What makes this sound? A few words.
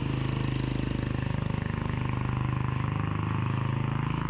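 broom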